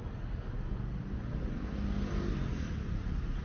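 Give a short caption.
Busy street traffic: cars and buses running past on the road, under a steady low rumble.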